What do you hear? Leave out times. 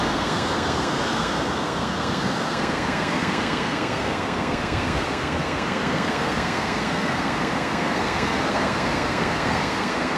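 Steady rush of a waterfall and the fast, rocky stream below it, with a low rumble of wind on the microphone.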